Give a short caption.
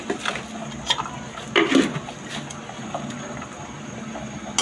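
A utensil stirring sinigang broth in an aluminium pot, with scattered clinks and scrapes against the pot.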